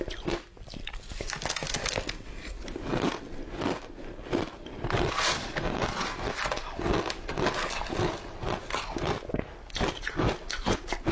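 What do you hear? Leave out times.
Matcha-dusted ice being bitten and chewed, a dense, continuous run of crisp crunches and crackles with no break.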